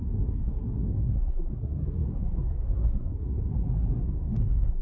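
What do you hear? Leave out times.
Steady low rumble of a car driving on the road, heard from inside the cabin.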